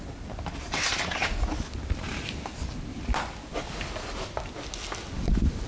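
Hardcover picture book handled, opened and its pages turned by hand: soft paper rustles, a sharp tap about three and a half seconds in, and a low thump near the end.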